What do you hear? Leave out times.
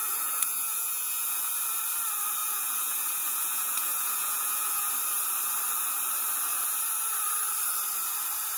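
Steady hiss of dental suction drawing air through the tubing of a Nola dry-field cheek retractor.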